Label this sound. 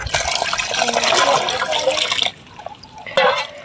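pouring liquid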